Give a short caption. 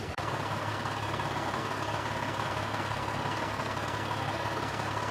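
Engines of parked emergency vehicles idling: a steady low hum.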